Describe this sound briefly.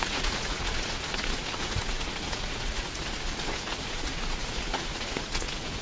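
Steady rain falling and pattering on a surface, a dense hiss with many small drop ticks.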